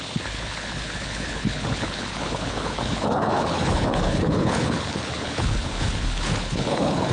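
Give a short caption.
Steady rain falling at night.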